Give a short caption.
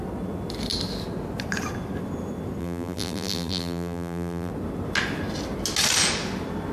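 Metal spatula clinking lightly against glass several times as white solid is tapped into a test tube.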